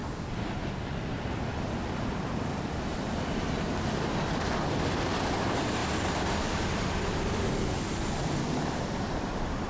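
Jet airliner passing low overhead: a steady rushing roar that swells to its loudest about halfway through, then slowly fades as it flies away.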